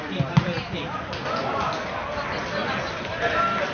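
Players and spectators calling out and talking over each other at a football ground, with two sharp thuds of a football being kicked about half a second in.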